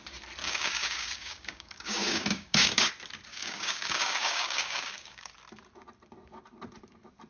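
Protective plastic film being peeled off a resin 3D printer's plastic case and crinkled, in several rasping pulls of about a second each, the loudest about three seconds in, with another pull near the end.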